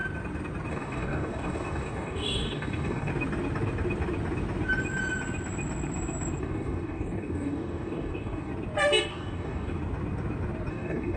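Steady street traffic hum, with one short vehicle horn toot about three-quarters of the way through.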